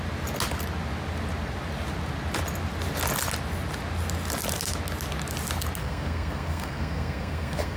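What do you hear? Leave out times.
Plastic candy bag crinkling in short irregular bursts as a cat noses and roots into it, over a steady low hum.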